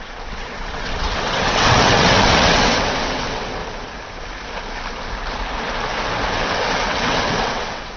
Kantrida, Rijeka, Sea and snow
sea splashing across the shore covered by snow.